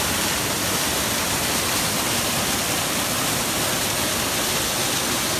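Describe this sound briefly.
Two waterfalls pouring into a plunge pool: a steady rush of falling water.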